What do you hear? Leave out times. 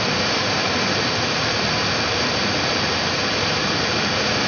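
2002 Ford Taurus V6 engine idling steadily, heard close up in the open engine bay.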